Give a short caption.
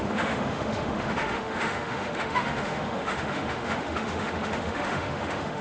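Steady cabin noise inside a moving Mercedes-Benz 1521 intercity bus: engine and road noise with many small, constant rattles and clicks from the bus interior.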